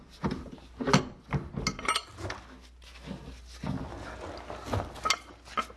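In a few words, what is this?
pipe wrench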